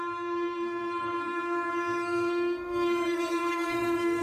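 Locomotive horn on an approaching express train: one long steady blast that grows louder as the train closes in, dipping slightly in pitch near the end as it reaches the platform. The rush of the train builds under it.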